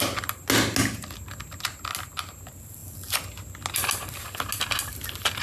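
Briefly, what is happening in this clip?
Small hard-plastic toy suitcase handled and clicked open.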